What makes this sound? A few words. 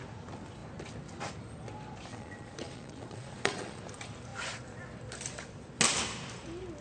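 rifle drill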